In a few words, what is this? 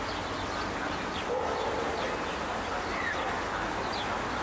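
bird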